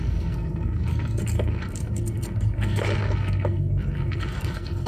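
Soft drink sipped through a straw from a large paper cup, with a short slurp about three seconds in and small clinks and rattles from inside the cup, over a steady low hum.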